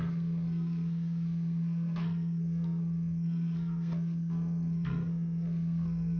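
A steady low hum of one pitch, the loudest sound throughout, with a few faint scratches of a marker tracing around a cardboard template on sheet steel.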